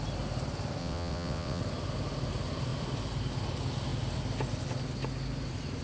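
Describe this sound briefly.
A steady low hum.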